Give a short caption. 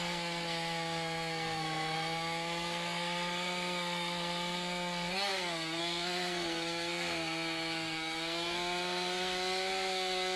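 Stihl MS 461 two-stroke chainsaw cutting a log.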